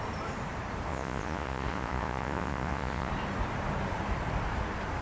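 Steady, rumbly outdoor background noise, even throughout, with no distinct call or impact standing out.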